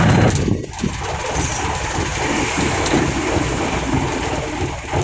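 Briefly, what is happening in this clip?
Mahindra Major Jeep's diesel engine running under way, heard from inside the open-sided cab with road noise.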